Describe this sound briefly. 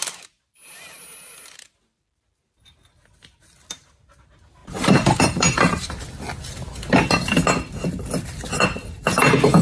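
Tools working the bolts of a car's gearbox mount bracket: several short bursts of rasping tool noise. After a pause, a run of sharp metal knocks and clanks as the bracket is worked free and removed.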